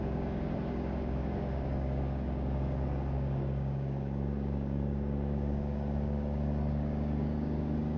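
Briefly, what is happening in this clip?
Peterbilt 389 semi-truck's diesel engine pulling away and working up through the gears.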